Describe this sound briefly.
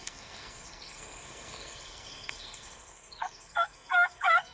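Turkey yelps.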